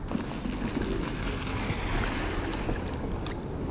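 Steady rushing noise of wind and water, with a few faint ticks near the end.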